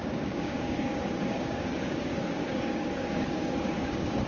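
Twin General Electric TF34 turbofans of an A-10 Thunderbolt II passing overhead: a steady jet rumble with a thin, constant whine above it.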